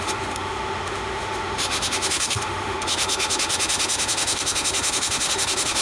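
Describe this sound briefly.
Hand nail file rasping quickly back and forth over a hardened acrylic dip-powder nail, shaping it, in spells of rapid strokes broken by short pauses.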